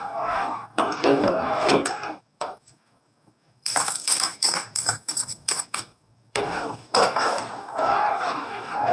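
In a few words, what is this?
spoon and pan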